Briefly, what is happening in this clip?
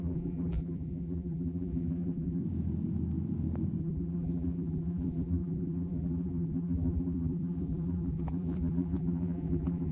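A tugboat's diesel engines running steadily under load while towing a barge: a low, steady hum with a regular throb.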